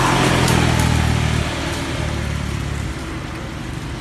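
A low engine hum with a rushing swell, loudest in the first second and a half and fading away by about three seconds in, with one sharp click early on.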